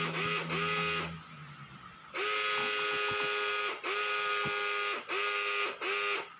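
Portable pulse-jet thermal fogging machine firing as a high buzzing whine that keeps catching and cutting out, about seven bursts, each rising in pitch as it catches and sagging as it dies, while flame spits from the barrel. The workers take the sputtering and the fire as a sign that the machine is broken.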